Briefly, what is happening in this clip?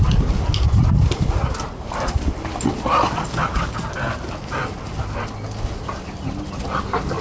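Several dogs play-fighting.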